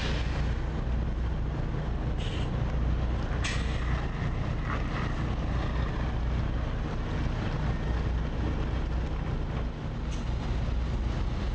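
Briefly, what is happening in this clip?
Large diesel trucks running and idling, a steady low engine drone.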